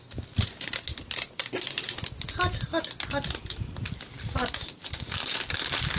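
Plastic and foil MRE entree pouches crinkling and rustling as they are handled, with a run of irregular clicks and crackles.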